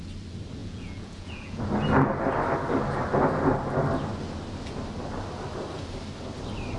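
Thunder rumbling: a steady low rumble that swells into a louder, rolling peal about one and a half seconds in, then fades over the next few seconds.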